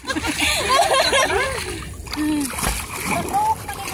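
Water splashing as people swim and move in the sea beside an inflatable banana boat, with several voices talking and calling out over it. A single sharp thump comes about three seconds in.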